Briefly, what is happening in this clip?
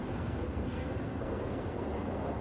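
Double-stack intermodal freight train rolling past.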